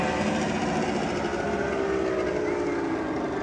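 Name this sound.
engine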